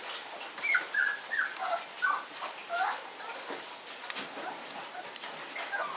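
Bearded Collie puppies whimpering: a run of short, high, falling squeaky cries about half a second in, then a few more near the end.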